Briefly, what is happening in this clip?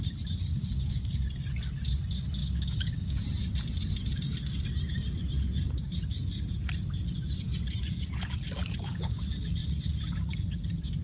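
Hands sloshing and splashing in shallow muddy paddy water, with scattered small splashes. Behind it runs a steady low rumble and a continuous high-pitched chirping.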